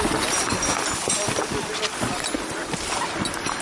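Irregular footsteps crunching and scuffing on a stony, grassy slope, with brushing through tall grass, as people walk uphill.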